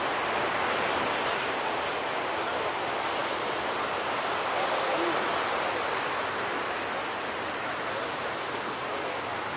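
Ocean surf breaking, a steady, even rush of whitewater with no single distinct crash standing out.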